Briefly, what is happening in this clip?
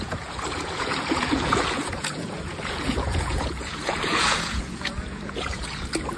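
Kayak on moving river water: water washing against the hull, wind rumbling on the microphone, and small knocks of the paddle against the deck.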